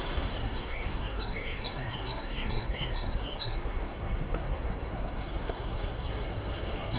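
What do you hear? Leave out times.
Wild birds singing in spring woodland.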